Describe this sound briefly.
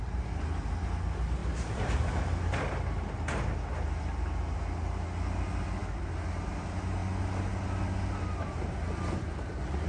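Heavy diesel engines of dump trucks and a bulldozer running under load, with a few sharp knocks.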